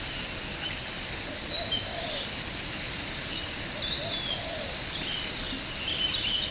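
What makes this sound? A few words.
birds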